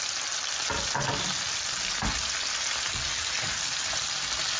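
Halved cherry tomatoes and garlic sizzling in hot olive oil in a nonstick skillet, stirred with a wooden spatula. A steady frying hiss, with a few short knocks of the spatula against the pan about a half and one and a half seconds in.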